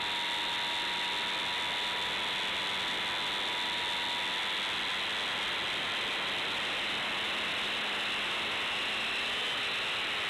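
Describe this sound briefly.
Radio-controlled model airplane's motor and propeller running steadily in flight, heard from on board: a high, nearly constant whine under heavy wind rush, the pitch dipping only slightly now and then.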